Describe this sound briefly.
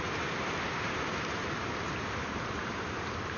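Steady rushing hiss of wind blowing through pine trees and over choppy lake water.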